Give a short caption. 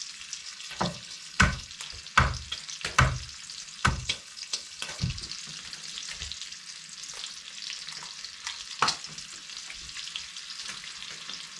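Bacon sizzling in a cast-iron skillet: a steady frying hiss broken by frequent sharp clicks and knocks of a utensil working the pan.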